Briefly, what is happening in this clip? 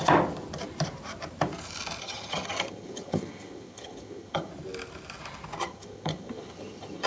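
Hand chisel paring and scraping MDF, a run of small scrapes and clicks.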